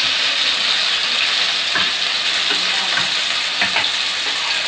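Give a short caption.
Catfish frying in hot oil in a pan.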